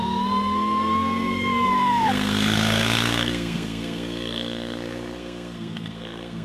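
Honda CG 125 Today single-cylinder motorcycle ridden past in first gear: its engine note grows as it approaches, is loudest about three seconds in as it passes, then drops slightly in pitch and fades as it rides away. A thin whistling tone sounds over the first two seconds and dips at its end.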